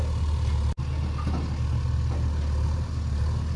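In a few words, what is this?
tractor engine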